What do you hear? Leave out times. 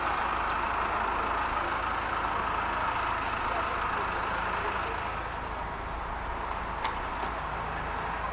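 Steady background noise of city street traffic: a constant rumble and hiss without breaks, with one light click late on.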